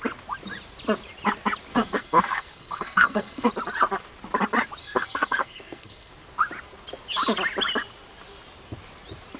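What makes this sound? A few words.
duck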